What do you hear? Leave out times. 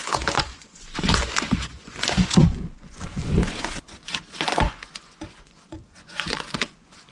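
Bark being peeled off a cedar log with a blade, in a series of irregular scraping, tearing strokes. The bark is just starting to freeze.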